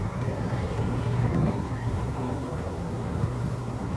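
Faraway shouts and calls from players and coaches on an outdoor soccer field, too faint to make out as words, over a steady low rumble.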